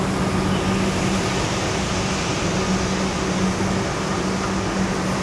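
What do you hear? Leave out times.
Comeng electric suburban train running past along the platform: a steady electrical hum under wheel and rail noise.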